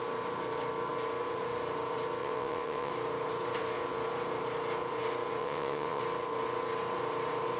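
Electric wire stripping machine (Bluedog BWS-60) running after switch-on: its 1.5 hp electric motor and gearbox give a steady, even hum.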